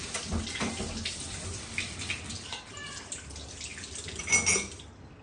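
Kitchen tap running into a stainless steel sink while hands are rinsed under the stream, with splashing. The flow stops about four and a half seconds in.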